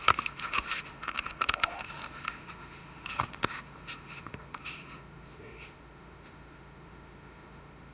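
Handling noise of a camera being moved and set in place: a quick run of knocks, clicks and scrapes over the first five seconds, then only a steady low hum.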